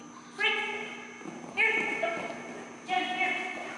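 A dog barking three times, a little over a second apart. Each bark rings on and fades in a large echoing hall.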